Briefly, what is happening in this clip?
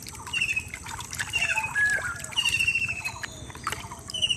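Several birds calling: short chirps and repeated falling whistled notes throughout.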